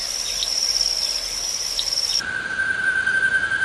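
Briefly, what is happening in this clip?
Wild birds chirping and singing outdoors in a run of short clips.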